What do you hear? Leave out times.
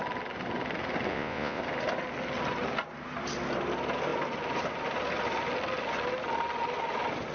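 Kubota KX71-3 mini excavator travelling on gravel: its three-cylinder diesel runs steadily under a steady whine, and the rubber tracks crunch and crackle over the stones.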